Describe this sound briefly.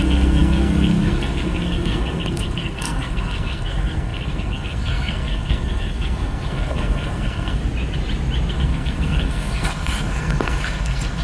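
Birds chirping over a steady low hum.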